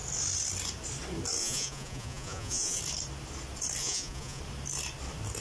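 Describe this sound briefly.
Scissors snipping through printed fabric.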